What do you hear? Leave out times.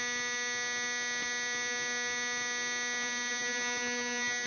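Simplex 4051 24-volt DC fire alarm horn sounding continuously with a loud, steady buzzing tone.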